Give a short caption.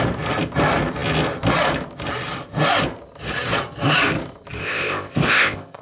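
Tyzack and Sons crosscut handsaw sawing across a piece of scrap timber held in a bench vise, a rasp of steel teeth through wood on each stroke.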